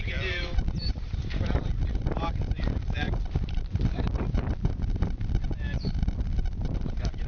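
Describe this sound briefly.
Wind buffeting the microphone, a constant low rumble, with several people talking indistinctly in the background.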